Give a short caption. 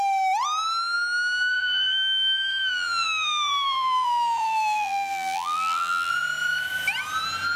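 Street traffic noise.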